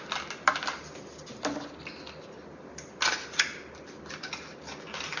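Cardboard packaging being handled and opened, a few faint scrapes and taps of paperboard spaced a second or so apart.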